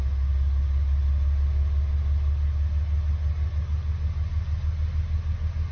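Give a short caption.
Diesel locomotive engine running with a deep, pulsing rumble as it slowly hauls a freight train past.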